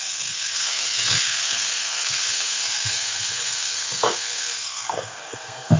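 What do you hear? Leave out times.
Marinated chicken frying in hot oil in a nonstick pan: a steady sizzling hiss.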